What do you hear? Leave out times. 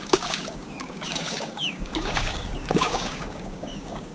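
Water splashing and sloshing against a kayak in several irregular bursts as a hooked black drum is fought beside the boat, with a few sharp knocks.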